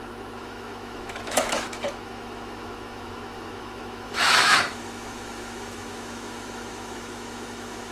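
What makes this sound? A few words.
cassette deck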